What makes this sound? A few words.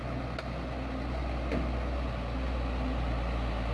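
truck engine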